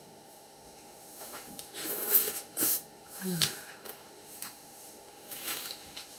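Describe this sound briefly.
Salad eating.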